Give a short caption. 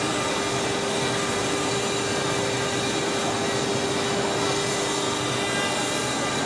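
Twin spindle motors of a four-axis CNC router running steadily while carving marble columns turned on rotary axes: a constant whine over an even hiss of cutting noise.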